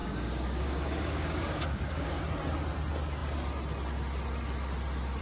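Old military jeep's engine running as the jeep drives along, a steady low drone under a noisy haze.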